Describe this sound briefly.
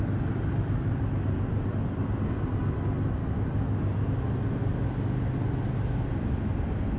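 Steady city street traffic noise: a continuous low rumble of cars and buses.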